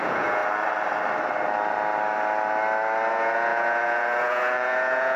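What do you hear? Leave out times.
Honda PA50II Hobbit moped's small two-stroke engine running under way, its pitch climbing and levelling off several times with short dips and quick flicks as the throttle changes, over a rush of wind and road noise.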